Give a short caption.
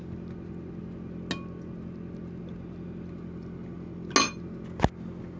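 A household water-supply pump running with a steady low hum.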